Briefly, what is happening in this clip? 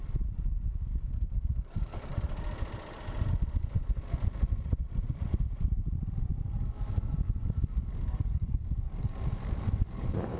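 Motorcycle engine running as the bike rides along, heard through a clip-on external microphone.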